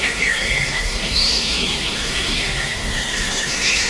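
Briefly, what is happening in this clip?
Songbirds singing.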